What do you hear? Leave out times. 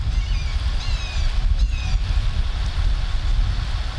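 Fire engine running as it creeps forward.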